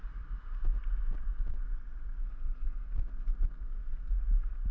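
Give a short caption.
Riding noise picked up by a bike-mounted GoPro: a steady low wind rumble on the microphone with a constant hiss of rolling noise, and scattered small knocks and rattles as the bike and mount jolt over bumps.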